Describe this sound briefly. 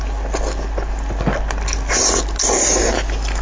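Close-miked eating sounds of a person biting and chewing cooked sheep's-head meat.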